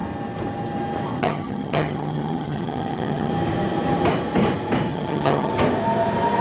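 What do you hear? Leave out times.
Nankai 50000 series rapi:t electric train pulling out and accelerating.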